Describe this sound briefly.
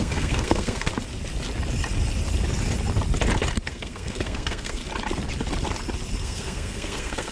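Mountain bike rolling fast down a rough dirt trail: tyres on loose dirt, roots and rocks, with a constant rattle and many sharp knocks from the bike, over a steady low rumble.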